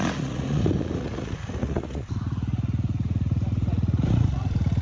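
A motor vehicle engine running at a steady idle. It comes in loud about two seconds in, with fast, even pulses.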